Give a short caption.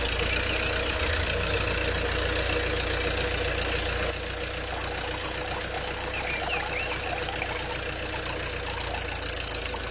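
Miniature water pump belt-driven by a toy tractor's motor, running steadily with a low hum, while water pours and splashes from its outlet into a flooded field.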